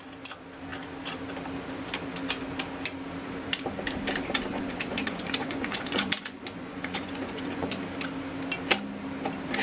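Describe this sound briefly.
Irregular metal clinks and knocks as a studded steel plate is handled and set into a small lathe's four-jaw chuck and adjusted by hand, over a steady low hum.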